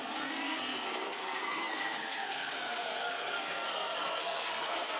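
Matterhorn Bobsleds sled climbing the chain lift inside the dark mountain: a steady mechanical rumble with rapid, even clacking, about four to five a second, and long high squeals that glide slowly down in pitch.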